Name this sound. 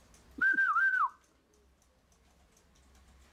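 whistle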